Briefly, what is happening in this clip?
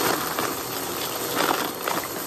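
Bissell CleanView upright vacuum running as it sucks up a deep pile of paper and metallic confetti from shag carpet, the pieces rattling and clicking up into the machine.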